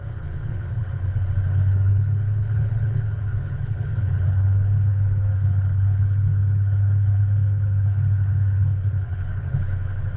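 LML Duramax 6.6-litre turbo-diesel V8 pickup running under load while its plow pushes through deep snow: a steady low drone that grows louder about a second in and then holds.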